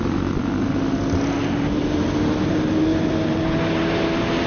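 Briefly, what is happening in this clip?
Dirt bike engine pulling steadily under way, its pitch climbing slowly in each gear and dropping back at each upshift, several times over, with wind rushing across the helmet-mounted microphone.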